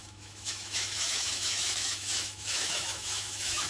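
Plastic bag rustling and crinkling in the hands as cheese is wrapped up to be put away, in irregular bursts that grow busier about a second in.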